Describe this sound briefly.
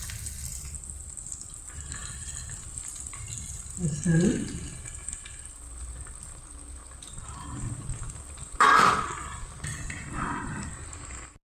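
Bread rolls deep-frying in hot oil in a kadhai.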